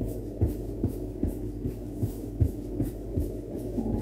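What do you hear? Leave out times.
Soft yeast dough for paska kneaded by hand on a floured board.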